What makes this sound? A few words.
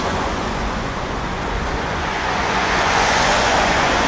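traffic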